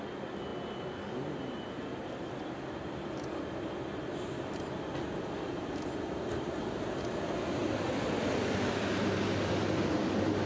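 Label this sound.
locomotive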